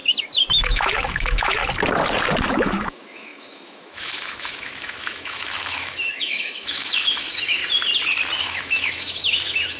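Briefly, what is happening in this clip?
Water trickling and pouring from a small metal watering can onto sandy soil, with birds chirping in the background.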